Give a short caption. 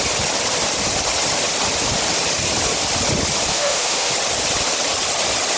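Steady rush of falling water from a waterfall, an even hiss from low to high with no pauses.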